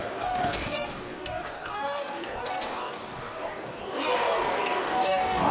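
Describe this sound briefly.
Live gym sound of a basketball game.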